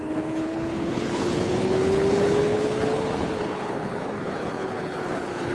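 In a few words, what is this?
motorcycle engine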